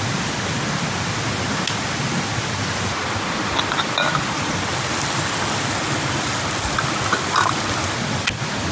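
Aluminium camping pot and lid clinking sharply a handful of times as the lid is handled and lifted off, the loudest clink near the end, over a steady hiss.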